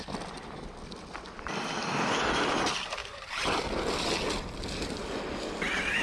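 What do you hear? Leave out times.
Traxxas E-Revo 2.0 RC truck running hard on loose sand: its electric motor and drivetrain whine up and down in pitch as it accelerates and slows, with louder rushing bursts of tyres spraying sand a few times.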